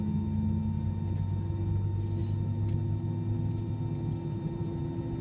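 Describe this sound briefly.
Steady drone inside the cabin of an Airbus A319 on the ground, with several constant hums and a low tone that slowly wavers up and down in pitch. A few faint clicks are heard.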